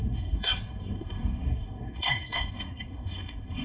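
Tableware clinking on a table: three sharp, ringing clinks, one a little over half a second in and two close together just past the middle, over a low steady rumble.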